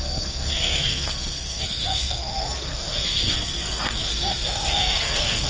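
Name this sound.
dove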